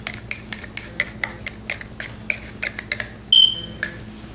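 Metal spoon scraping and tapping minced garlic off a small ceramic dish into a bowl: a run of light clicks and scrapes, then one sharper clink about three and a half seconds in that rings briefly.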